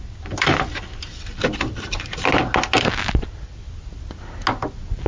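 Grey flat ribbon cable being bent and pushed aside by hand against a circuit board and metal chassis: several short soft rustles with a few sharp clicks in between.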